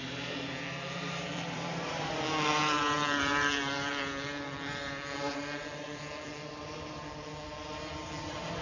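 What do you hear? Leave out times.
Engines of 270 micro sprint cars lapping a dirt oval in practice.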